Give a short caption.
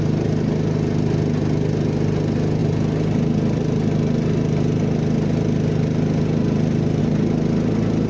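Small single-cylinder engine of a peque-peque river canoe running steadily at an even, unchanging speed.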